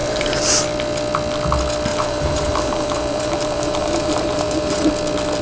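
Breville Barista Touch espresso machine's vibratory pump running during shot extraction, a faint steady hum, with a brief soft hiss about half a second in.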